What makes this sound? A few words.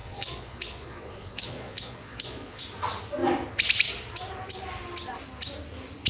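songbird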